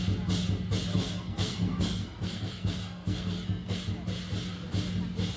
Sh-Luo temple 西羅殿 - Pilgrimage activity
The regional pilgrimage activity.進香活動
West Central District, Tainan City, Taiwan, March 2014